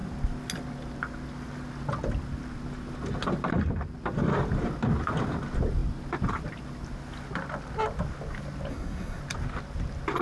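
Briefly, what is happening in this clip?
Ratchet wrench tightening the centre nut of a boat steering wheel onto its helm shaft, with a few metal knocks as the washer and nut go on.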